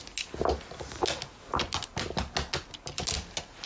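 Mahjong tiles clacking against one another on a felt-covered table: a dozen or so irregular sharp clicks, the loudest a little past three seconds in.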